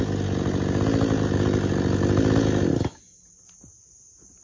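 Cheap gasoline two-stroke chainsaw running steadily, then cut off abruptly about three seconds in. After that there are only faint ticks and rustles.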